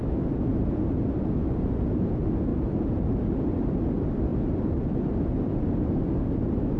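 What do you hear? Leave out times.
Steady, deep rushing noise with no rhythm or breaks, an added calming background sound.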